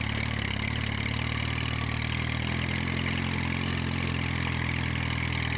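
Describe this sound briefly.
Four-cylinder engine of a 1946 Case VAC tractor running steadily while the tractor drives along, heard from the driver's seat close to its upright exhaust stack.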